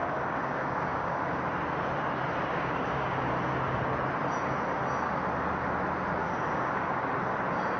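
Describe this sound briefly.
Steady outdoor background rumble and hiss.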